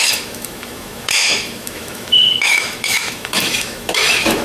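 A metal knife clinking and scraping against a plate and pan as butter is cut into pieces and pushed off: two sharp knocks, a short ringing clink, then a run of quicker clinks and scrapes.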